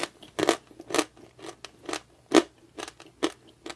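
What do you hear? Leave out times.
Close-up chewing and crunching of mouthfuls of a crumbly white block.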